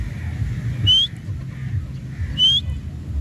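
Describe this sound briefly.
Grey francolin calling.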